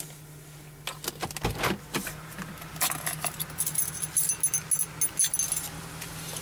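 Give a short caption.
Keys jangling and a run of clicks and knocks from handling inside a parked car.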